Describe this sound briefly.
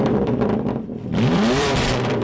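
BMW M3 CS twin-turbo inline-six with a valvetronic catback exhaust, stationary and free-revving.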